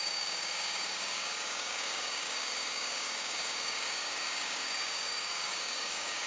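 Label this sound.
vacuum leak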